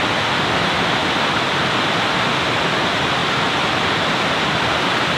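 Steady rush of flowing water, an even hiss with no let-up.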